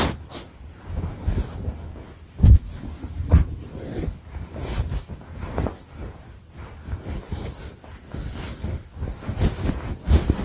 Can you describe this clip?
Sound effects > Objects / House appliances
The flapping around of comforter blankets and sheets. Could be used if someone is restlessly trying to sleep at night.
bed, cozy, blanket, rumaging, night, restlessly, muffled, bedtime, sleeping